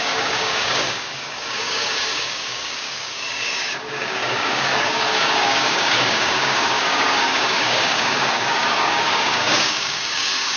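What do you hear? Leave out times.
Automatic band saw cutter and toilet paper rewinder line running, the saw slicing paper logs into rolls.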